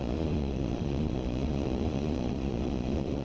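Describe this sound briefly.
Steady rumble of a vehicle on the move, with wind noise on the microphone.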